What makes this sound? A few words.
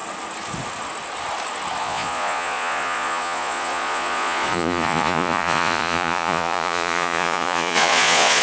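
freight train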